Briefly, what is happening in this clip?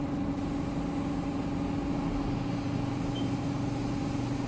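Haas DT-1 CNC mill cutting an aluminium tension arm under flood coolant, with a slitting saw cutting a cable channel.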